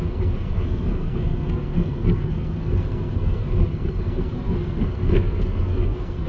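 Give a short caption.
Steady low rumble of a bicycle rolling over brick paving stones, carried to the camera through the bike, with an occasional small knock from the bumps.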